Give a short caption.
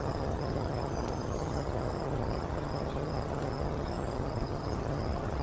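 Crickets chirping in a steady, even pulse over a constant low rush of distant road traffic, with a few brief low bumps.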